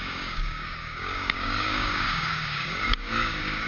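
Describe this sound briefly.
2005 Honda CRF450R's single-cylinder four-stroke engine revving up and falling off again and again as the dirt bike is ridden hard around a motocross track.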